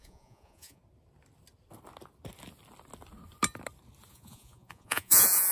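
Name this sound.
compressed air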